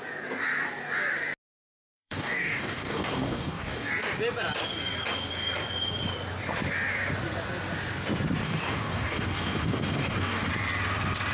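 Crows cawing several times over background voices and scattered knocks. The sound cuts out completely for a moment about one and a half seconds in.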